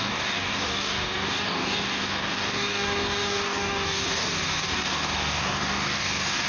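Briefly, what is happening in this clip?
SAB Goblin 700 RC helicopter flying 3D aerobatics, its rotor and motor whine running steadily with tones that slowly rise and fall in pitch as the head speed and load change through the manoeuvres.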